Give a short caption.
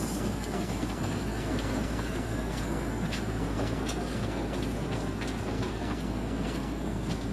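Two-foot gauge Ng15 steam locomotive and four carriages running down a grade, the wheels clattering over the rail joints.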